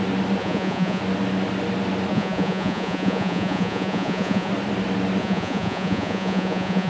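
Steady hum and hiss of a large ceiling fan running. The sound cuts out suddenly near the end and then swells back.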